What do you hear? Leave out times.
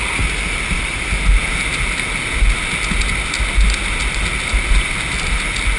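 Steady hiss of wind and surf on a beach.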